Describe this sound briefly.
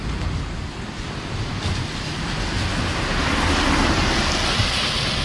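A road vehicle approaching.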